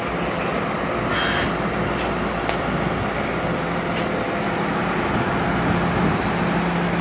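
Metro-North BL20GH diesel locomotives rolling past with their engines running: a steady engine drone with a low hum under it.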